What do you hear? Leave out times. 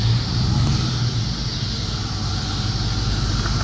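Supercharged V8 of a 2003 Ford F-150 Harley-Davidson pickup running steadily, with a steady hiss above the engine note, amid tyre smoke from a burnout.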